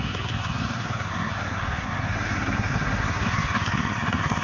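Single-cylinder diesel engine of a walk-behind tractor running steadily with a fast, even chug while it pulls a cultivator between corn rows.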